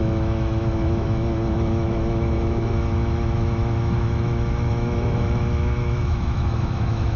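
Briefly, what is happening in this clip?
Small motorized-bicycle engine running under load, its pitch climbing slowly and steadily as the bike gains speed, over a rough rumbling noise.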